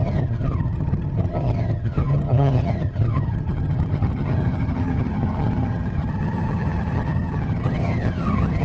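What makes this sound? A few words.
motorcycle exhaust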